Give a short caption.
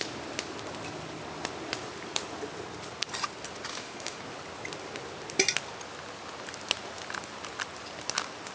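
Wood campfire crackling: irregular sharp pops and snaps over a steady low hiss.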